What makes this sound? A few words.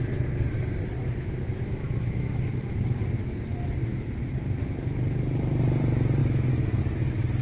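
engine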